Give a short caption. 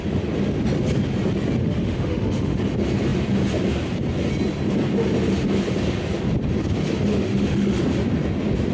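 Covered hopper cars of a freight grain train rolling past close by, steel wheels clicking steadily over the rail joints.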